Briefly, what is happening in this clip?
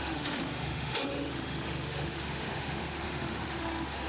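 Hitachi hydraulic excavator running under load while digging and loading, its diesel engine steady with a hydraulic tone that swells and fades as it works, and a few sharp knocks.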